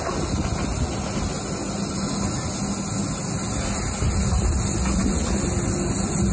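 Steam locomotive and its carriages running on the track below, a steady rumble and hiss that grows louder in the last couple of seconds, with a steady hum-like tone joining it near the end.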